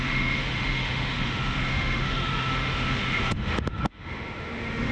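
Boeing 737 auxiliary power unit running, a steady rushing noise with a constant whine. A few sharp clicks and a brief dip in level come about four seconds in.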